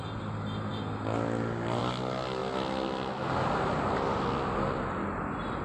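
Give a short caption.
Steady street traffic with vehicles driving past.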